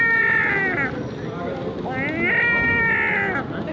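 European herring gull giving two drawn-out, cat-like mewing cries, the first right at the start and the second about two seconds in.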